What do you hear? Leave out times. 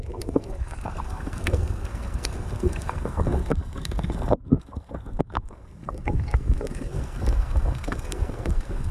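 Water sloshing and wind buffeting a GoPro microphone at the side of a kayak.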